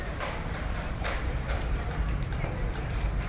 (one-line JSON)
{"title": "Chiang Kai-Shek Memorial Hall Station, Taipei - MRT entrance", "date": "2013-05-24 21:31:00", "description": "MRT entrance, Sony PCM D50 + Soundman OKM II", "latitude": "25.04", "longitude": "121.52", "altitude": "9", "timezone": "Asia/Taipei"}